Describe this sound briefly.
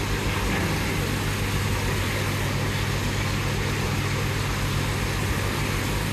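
A steady low mechanical hum under a faint hiss, with no change or sudden sounds.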